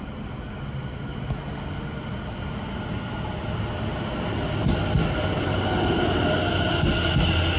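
London Northwestern Railway Class 730 Aventra electric multiple unit running in alongside the platform: a high whine that grows louder as it nears. In the second half there are three pairs of sharp wheel clacks as its bogies cross the rail joints.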